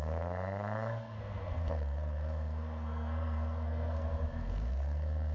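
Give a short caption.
BMW Z3 1.9i's inline four-cylinder engine through a Bastuck sport exhaust with front and rear silencers, heard right at the twin tailpipes while driving.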